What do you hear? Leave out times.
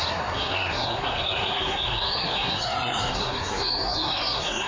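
Outdoor ambience of several birds chirping and singing over a steady background noise.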